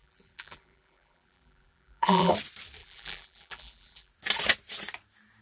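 Handling noise of a clear acrylic stamp block and paper: a sharp click at the start, then rustling and scraping as the inked stamp is pressed onto paper, loudest about four and a half seconds in. A short vocal sound comes about two seconds in.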